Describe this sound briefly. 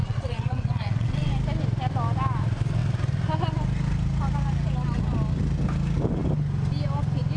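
Small motor scooter engine running steadily as it pulls a passenger sidecar, its pitch stepping up and down with speed, with people talking over it now and then.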